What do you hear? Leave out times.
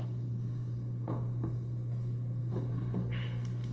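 Steady low hum of a room, with a few scattered light clicks and knocks.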